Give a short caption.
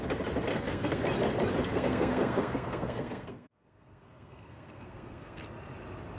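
A train passing close.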